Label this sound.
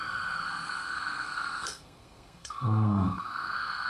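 vape tank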